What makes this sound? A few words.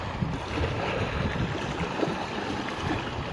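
wind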